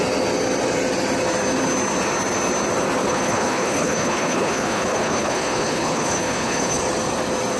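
Hoover SmartWash Pet Expert upright carpet cleaner running in dry-only mode, its suction motor whirring steadily with a faint steady whine as it sucks up the water left in the carpet.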